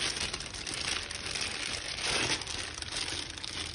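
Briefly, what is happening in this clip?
Clear plastic packaging bag crinkling and rustling as hands work a carrying case out of it, with several sharper crackles along the way.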